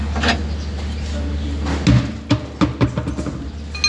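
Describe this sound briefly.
Metal parts and hand tools knocking and clinking while a front spindle assembly is fitted to a pickup's suspension.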